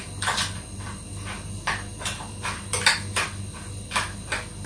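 A spoon knocking and scraping against an earthenware pot of soup as it is stirred: irregular sharp clicks, a few a second, over a steady low hum.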